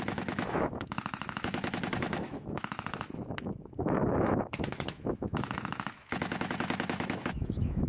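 Belt-fed machine gun firing several bursts of about ten rounds a second, each half a second to over a second long with short gaps between them. The firing stops shortly before the end.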